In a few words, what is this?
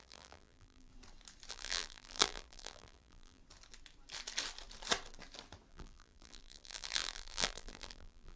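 card pack wrapper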